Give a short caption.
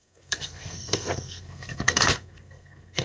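Handling noises: scattered clicks, knocks, scrapes and crinkling as small objects are picked up and moved about on a table, with a few louder knocks.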